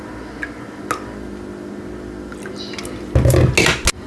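Creamer poured from a plastic flip-top bottle into a mug of coffee, quiet apart from a couple of small clicks. About three seconds in comes a second of loud plastic handling noise, ending in a sharp snap as the flip-top cap is shut.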